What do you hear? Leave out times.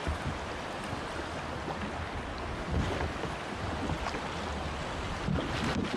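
River water rushing and splashing around kayaks as one is held and pulled alongside another, with wind on the microphone.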